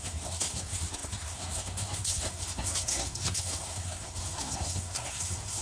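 Donkey's hooves trotting on soft, leaf-strewn sandy ground: an irregular run of muffled thuds and clicks over a low steady rumble.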